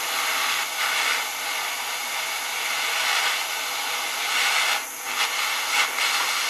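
Propane torch flame hissing steadily as it heats a steel screwdriver blade to a red glow for hardening, with a brief dip about two-thirds of the way through.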